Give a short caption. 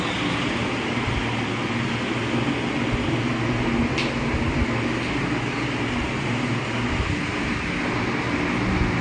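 A steady machine hum with an even rushing noise, unbroken throughout.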